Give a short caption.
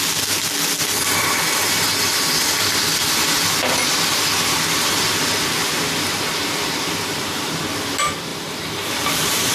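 Napa cabbage, green onion and cocktail shrimp sizzling as they are stir-fried in a nonstick pan, with a spatula stirring and scraping the pan.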